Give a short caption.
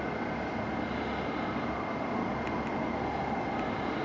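Fire engine on an emergency run: steady engine and road rumble, with a siren faintly wailing slowly up and down.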